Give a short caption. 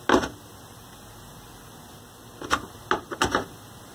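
Sharp clicks from the switches and knobs of a Beltron picture tube restorer being worked.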